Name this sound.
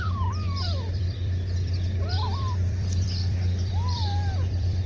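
kitten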